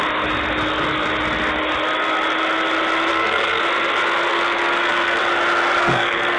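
Electric hand mixer running steadily, its beaters whipping batter to a cream-like consistency; a loud motor whine with a faint rise in pitch, and a single knock about six seconds in.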